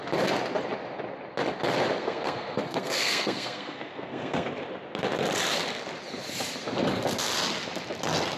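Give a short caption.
Fireworks and firecrackers going off all around: a constant crackle with many sharp bangs in quick succession.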